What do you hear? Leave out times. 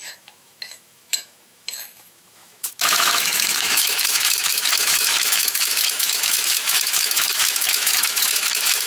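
Blacksmith's metal-handling sounds at the anvil: scattered clinks and knocks of iron and tools.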